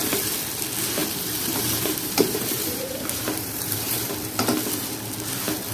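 Washed rice and lentils sizzling as they fry in oil and spice paste in a non-stick pan, stirred with a wooden spatula. A steady sizzle runs throughout, with scattered scrapes and taps of the spatula; the sharpest comes about two seconds in.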